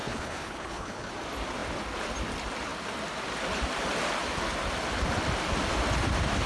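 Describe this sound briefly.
Sea waves washing against granite rocks and a stony shore: a steady rush that slowly grows louder.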